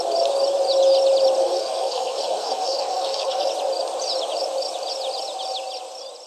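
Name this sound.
nature ambience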